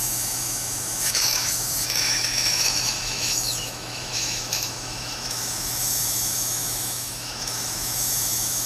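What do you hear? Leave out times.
Surgical suction aspirator hissing through a straight suction tip in the nose, clearing blood and mucus after sinus balloon dilation. The hiss rises and falls and cuts out briefly a couple of times as the tip moves.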